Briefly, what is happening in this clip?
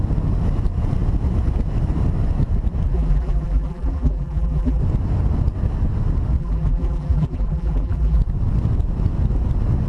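Steady wind noise from the airflow over a hang glider in flight, buffeting the wing-mounted camera's microphone, deep and unbroken.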